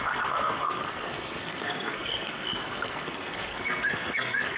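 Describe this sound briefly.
Steady rush of water.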